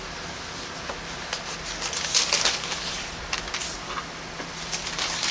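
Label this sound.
paper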